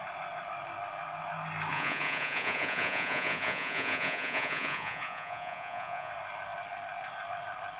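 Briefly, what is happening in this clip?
Small electric citrus juicer's motor whirring steadily as an orange half is pressed onto its spinning reamer.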